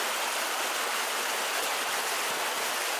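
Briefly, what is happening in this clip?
Shallow rocky stream flowing steadily: an even rush of running water.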